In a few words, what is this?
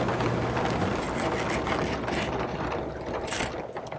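motor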